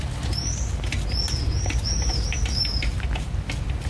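Small clicks and taps of hands and a tool working on a plastic drill battery pack, beginning with one sharp click. From about half a second in comes a run of about five short, high chirping squeaks.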